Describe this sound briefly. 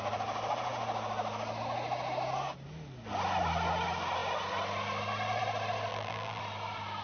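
Front-wheel-drive Opel Astra estate doing a burnout: the front tyres screech as they spin, over the engine held at high revs.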